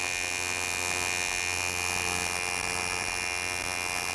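AC TIG welding arc on aluminum from an Eastwood TIG 200 LCD inverter welder, buzzing steadily with a high tone running through it as a bead is laid.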